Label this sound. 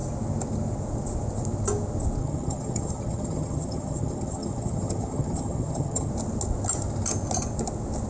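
metal parts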